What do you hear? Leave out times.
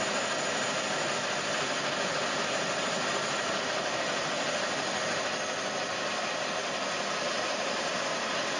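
Small model gas turbine of a scale GT3 locomotive running steadily with a loud rushing whine.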